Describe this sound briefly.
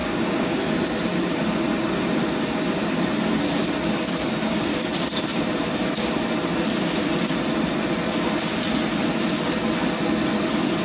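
Garlic frying in hot coconut oil in a pan: a steady sizzle, with a faint steady hum underneath.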